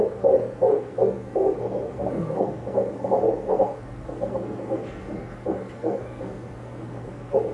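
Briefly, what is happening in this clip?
Fetal heartbeat played as pulsed-wave Doppler audio from a Medison ultrasound machine.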